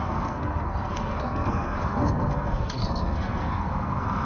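Steady rumble of road traffic on the bridge, with a few faint light clicks.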